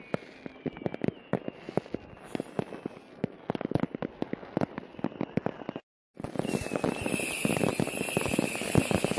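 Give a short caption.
Many fireworks going off at once: a constant crackle of firecrackers and rocket bangs, with several whistling rockets falling in pitch.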